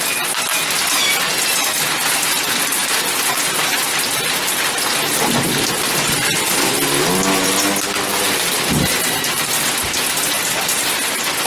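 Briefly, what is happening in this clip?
A steady hiss with a few sharp light clicks and taps scattered through it, from small wooden parts being handled.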